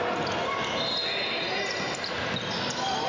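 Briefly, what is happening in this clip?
Youth basketball game sounds in a large, echoing gym: a basketball bouncing on the hardwood court, sneakers squeaking, and players and spectators calling out and chattering throughout.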